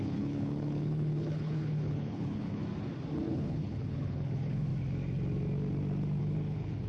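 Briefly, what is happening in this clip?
Motor vehicle engines running, a steady low hum that swells and fades several times.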